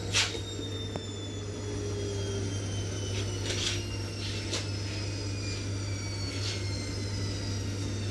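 Washing machine's spin cycle winding down: the motor's whine falls slowly in pitch over a steady low hum, with a few sharp knocks.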